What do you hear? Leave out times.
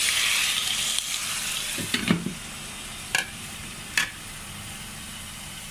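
Marinated chicken wings tipped into hot oil in a wok.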